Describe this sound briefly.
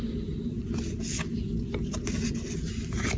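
Baseball trading cards being shuffled through by hand: several short, faint papery swishes as card slides over card, over a steady low hum.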